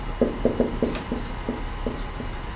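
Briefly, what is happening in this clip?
Dry-erase marker writing on a whiteboard: a run of short, faint squeaks and strokes in quick clusters as letters are written.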